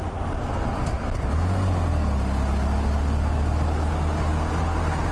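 Honda MSX125 (Grom) single-cylinder four-stroke engine running while riding in traffic, with wind and road noise; about a second and a half in the engine note becomes louder and holds steady as the bike pulls away.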